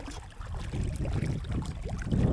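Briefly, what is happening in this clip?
Wind buffeting the microphone in low rumbling gusts.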